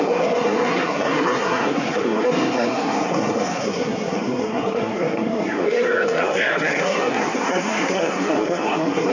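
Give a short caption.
Several winged sprint cars' V8 engines running hard in a race on a dirt oval, their pitch rising and falling continuously as the cars lap past and throttle on and off through the turns.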